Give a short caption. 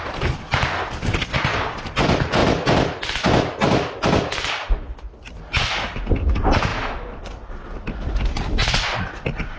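Close-range small-arms gunfire in a forest firefight.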